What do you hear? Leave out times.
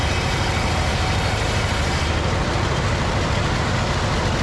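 Sawmill machinery running loud and steady: a power-driven circular saw bench cutting planks. The hiss on top of the steady machine noise fades and returns a few times.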